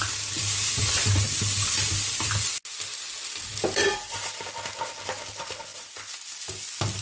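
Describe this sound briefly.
King crab legs, onion and ginger sizzling in a hot nonstick frying pan while they are stirred and scooped out with utensils, with intermittent scrapes and knocks against the pan.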